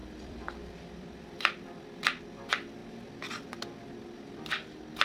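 A kitchen knife chopping through a cucumber onto a cutting board: about nine sharp, short chops at an irregular pace.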